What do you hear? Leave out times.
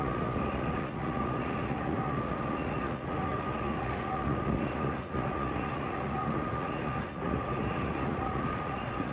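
Steady rumble of a ship under way, pushing its bow through sea ice, with a constant high whine over it.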